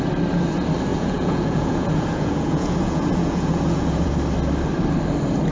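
Forge fire running with a steady rushing hum and low rumble from its blower.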